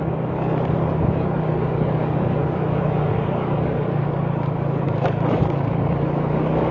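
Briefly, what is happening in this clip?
Motor scooter engine running under way, with rushing wind and road noise.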